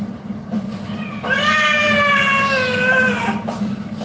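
A domestic cat gives one long drawn-out meow lasting about two seconds, starting about one and a half seconds in. Its pitch rises at the start and then slowly falls.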